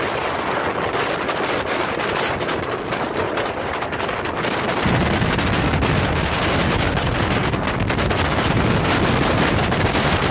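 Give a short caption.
Wind buffeting the microphone and water rushing past the hull of a small open motorboat under way.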